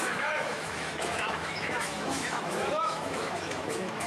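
Indistinct voices calling out in short bursts, too distant or muffled for words to come through.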